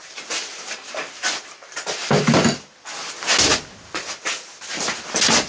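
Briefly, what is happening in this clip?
Punches landing on a hanging heavy punching bag: sharp thuds in irregular bunches of several blows, with short pauses between.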